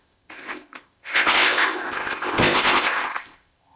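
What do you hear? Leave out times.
Small scissors snipping open a rubber balloon and plastic tubes, with faint clicks and rustles.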